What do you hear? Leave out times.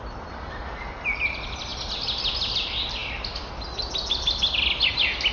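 Small birds singing in repeated bouts of fast, chattering high notes.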